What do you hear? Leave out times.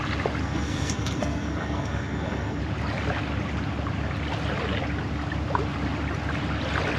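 A sailboat's engine running steadily, a low even throb under the wash of water, with a few small knocks and clicks scattered through.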